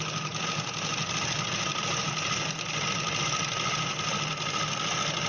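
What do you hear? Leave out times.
Domestic sewing machine running, stitching a fall strip onto the edge of a saree.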